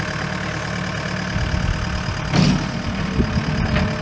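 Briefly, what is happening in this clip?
Case four-cylinder diesel engine of a skid steer idling steadily.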